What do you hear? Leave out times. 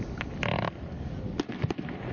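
A fireworks display: aerial shells bursting one after another in an irregular, unbroken stream of deep booms and sharp bangs.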